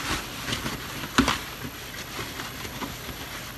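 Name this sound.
sewing machine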